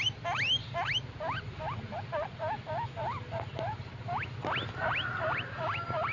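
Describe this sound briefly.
Guinea pig wheeking.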